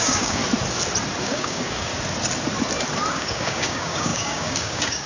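Pedal go-kart rolling over dry dirt and dead leaves, its tyres crunching with many small irregular clicks and crackles.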